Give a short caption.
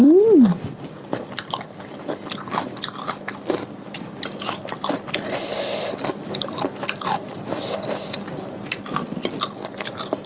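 Close-miked eating by hand: crunching bites into a raw cucumber and chewing of fried cassava rice, with many small clicks.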